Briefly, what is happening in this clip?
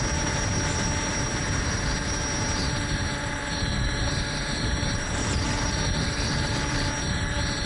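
HobbyKing Breeze FPV model plane's electric motor and propeller running at a steady whine, picked up by the onboard camera, with wind rumble over the microphone.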